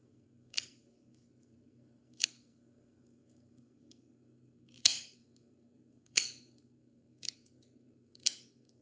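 Plier-style dog nail clippers snipping the tips off a dog's nails: six short sharp clips spaced a second or two apart, the loudest two in the middle.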